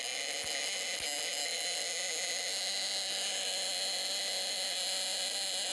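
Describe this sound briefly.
Homemade battery-powered fish-shocker inverter, a hand-wound copper coil transformer, buzzing steadily while it runs on two batteries and lights 400-watt bulbs.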